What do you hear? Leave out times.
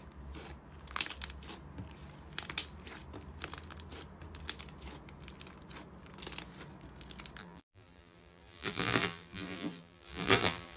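Hands pressing and stretching thick white slime, giving many small sticky crackles and pops.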